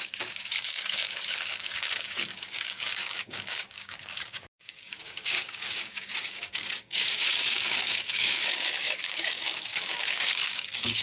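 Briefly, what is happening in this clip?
Aluminium foil crackling and crinkling as hands crumple and fold it tightly around a fish.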